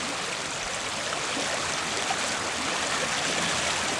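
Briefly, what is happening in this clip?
Running water of a stream, a steady rush that fades up slowly from faint and grows louder throughout.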